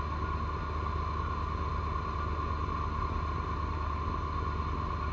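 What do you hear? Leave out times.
John Deere 1025R compact tractor's three-cylinder diesel running steadily while its PTO-driven 54-inch front snow blower throws heavy wet snow. The sound is a steady low engine note with a constant high whine above it.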